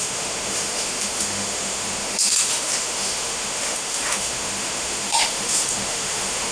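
Metal kitchen tongs clicking against the pan and fish as fried tilapia is laid into coconut-milk sauce: a few sharp clicks about two seconds in and one more about five seconds in, over a low steady hum.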